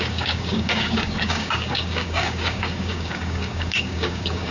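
Close-miked chewing of a soft burger: scattered small wet clicks and smacks from the mouth over a low steady hum, with one sharper click about four seconds in.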